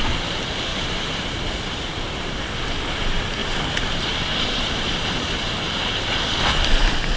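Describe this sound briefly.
Wind noise on the microphone over a steady hiss of sea surf washing against rocks.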